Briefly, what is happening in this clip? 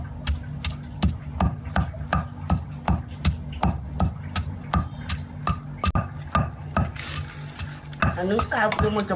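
Wooden pestle pounding lemongrass paste in a heavy stone mortar.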